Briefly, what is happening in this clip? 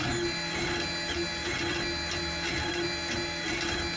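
Monoprice Select Mini 3D printer running mid-print: its stepper motors whine and chirp as the print head moves.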